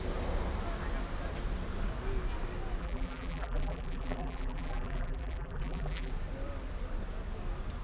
people and dogs, traffic and a passing by tram
soundmap nrw - social ambiences and topographic field recordings